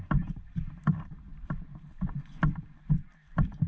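Irregular thumps and rustles, about two or three a second: handling noise from an action camera carried by a person walking across grass, with footsteps mixed in.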